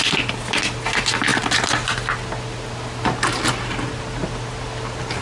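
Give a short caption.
Plastic ration packaging crinkling and rustling in irregular bursts as hands handle and pack the heating bag of a self-heating field meal.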